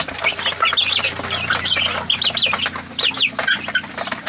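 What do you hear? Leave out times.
A crowd of young free-range chicks peeping continuously in a fast, overlapping chatter, with a few sharp knocks now and then.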